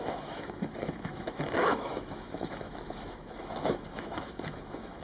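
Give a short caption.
An Olympus camera backpack being handled and opened: fabric rustling and scraping in irregular strokes, with zippers being worked.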